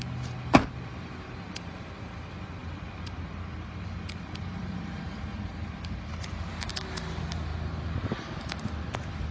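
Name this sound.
truck engine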